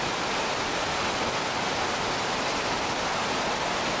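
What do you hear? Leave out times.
Whitewater of Josephine Falls rushing and tumbling between large boulders: a steady, loud, unbroken rushing of water.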